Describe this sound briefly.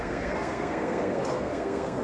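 Shopping-mall crowd hubbub: a steady murmur of many indistinct voices, with a few light footsteps on the tile floor.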